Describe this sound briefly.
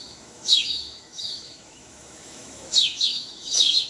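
Several sparrows chirping in quick, overlapping runs of short, sharp chirps, broken by a few brief pauses.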